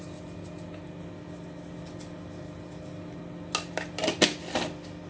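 A salt jar being tipped and shaken over a bowl, with a few sharp clicks and taps from the jar near the end, the loudest about four and a half seconds in. A steady low hum runs underneath.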